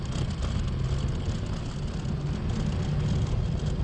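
Steady low rumble of a vehicle travelling along a dirt road, mixed with wind on the microphone.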